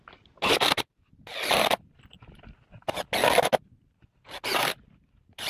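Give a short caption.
Cordless impact driver driving screws into wooden braces.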